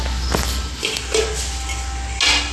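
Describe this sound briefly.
A steel utensil lid clanking against steel kitchenware.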